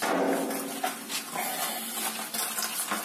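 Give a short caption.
Clatter of a plastic basin being handled against an electric water heater's open element flange.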